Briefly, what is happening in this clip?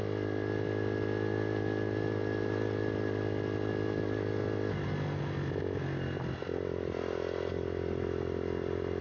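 Bullit Hero 125's small single-cylinder engine running under way on a gravel track.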